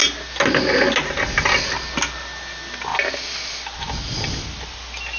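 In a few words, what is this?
wrench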